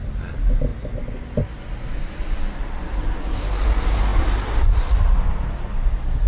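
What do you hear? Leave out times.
A car passing along the street.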